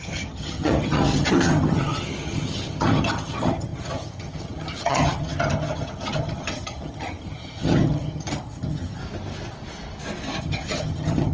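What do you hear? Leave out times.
Scattered knocks and clunks from car bodywork being handled and fitted, about half a dozen spread out.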